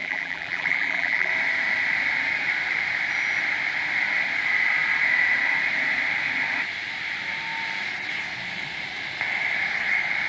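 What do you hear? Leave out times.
Homebrew BITX HF transceiver's speaker giving steady band hiss, strongest in the upper voice range, with a few faint tones, while it listens on the 30 m FT8 frequency.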